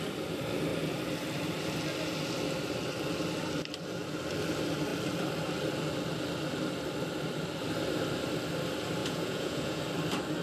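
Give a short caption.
Fish deep-frying in large woks of bubbling oil: a steady sizzling noise, with a few faint clinks.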